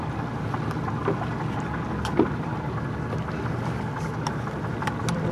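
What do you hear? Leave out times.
Steady running noise of a boat on the water, from the engine, the water and the wind, with a few sharp clicks.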